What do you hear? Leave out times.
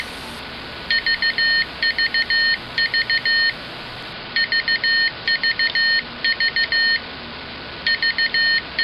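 Morse code (CW) heard through a radio receiver: a high beeping tone keyed on and off in runs of short and long beeps, with a few brief pauses, over steady receiver hiss and a faint steady whistle.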